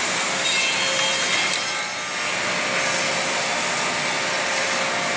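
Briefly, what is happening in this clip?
Woodmaster WM-200B double-end CNC tenoning machine running, its two spindle cutter heads milling tenons on the ends of a wooden workpiece.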